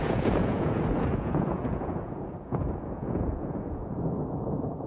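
Thunder from a close lightning strike: a loud crackling peal that rolls into a long rumble, fading over several seconds, with further sharp cracks about a second and a half and nearly three seconds in.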